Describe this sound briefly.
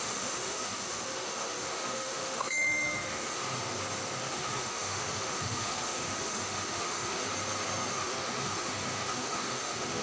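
Pet grooming vacuum with a hose-fed clipper running steadily while shaving a Persian cat's coat.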